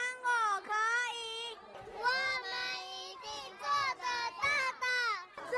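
Children's high-pitched voices in a run of short, loud phrases with swooping pitch.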